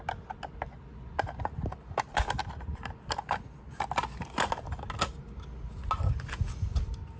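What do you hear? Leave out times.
Irregular clicks, taps and scrapes of hard plastic parts as a Spectralert Classic fire-alarm horn strobe is handled and pried apart with a small screwdriver, with soft handling rustle between them.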